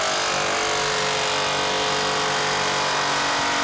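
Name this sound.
impact wrench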